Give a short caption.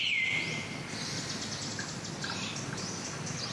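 Bird calls in the forest.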